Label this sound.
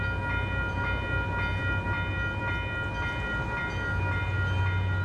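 commuter train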